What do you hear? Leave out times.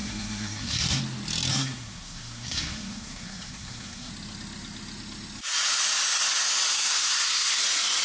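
Gas-fuelled forklift engine running and revving up in several short bursts.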